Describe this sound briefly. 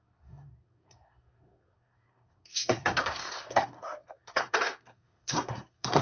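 Two Beyblade Burst spinning tops launched with a ripcord launcher and battling in a plastic stadium: bursts of sharp plastic clacks and rattles as they collide, coming in clusters with short pauses between.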